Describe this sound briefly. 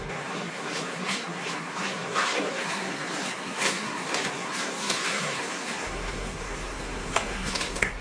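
Scattered clinks and taps of metal utensils against a steel candy cooling table as hot sugar syrup is poured and worked, over a steady workshop hum.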